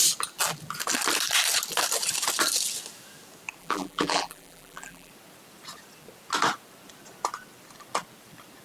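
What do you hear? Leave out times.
A small cardboard product box handled and cut open with a utility knife.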